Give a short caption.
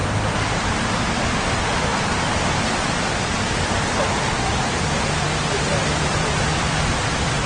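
Steady rushing noise of wind and water on a river.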